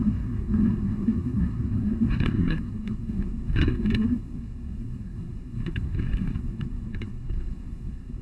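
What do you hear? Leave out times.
Low rumble of a moving bicycle picked up by its mounted camera, with short clicks and rattles from bumps.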